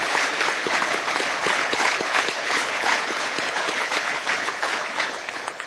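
Audience applauding: many hands clapping together, slowly fading toward the end.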